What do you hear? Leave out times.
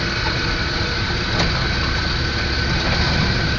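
Car driving along a road, heard from inside the cabin: steady engine and road noise with a constant whine.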